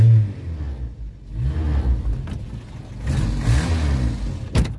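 1985 Renault 5 GTL's four-cylinder petrol engine revved up and down three times, heard from inside the cabin and sounding really rough: the engine is worn out, with piston slap. A single sharp knock near the end.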